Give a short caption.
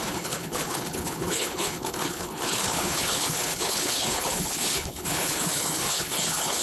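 Thin plastic deli bag crinkling and rustling irregularly as slices of ham are pulled out of it.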